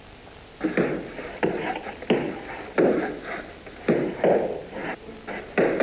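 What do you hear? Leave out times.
An axe chopping into the base of a standing pine trunk during felling.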